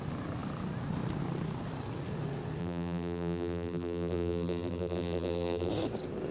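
Street noise with a motor vehicle's engine running close by, growing louder in the second half.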